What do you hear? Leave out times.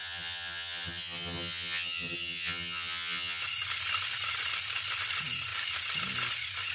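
Battery-powered toy train engines running.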